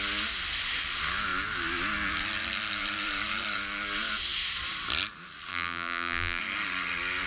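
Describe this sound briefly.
450cc four-stroke motocross bike engine heard from an onboard camera, repeatedly revving up through the gears and backing off as it races around the track.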